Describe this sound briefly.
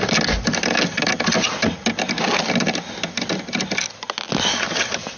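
Irregular clicking and rattling of hard plastic as the lower dashboard trim panel above the pedals is handled, unscrewed and unclipped, with a few sharper clicks among many light ones.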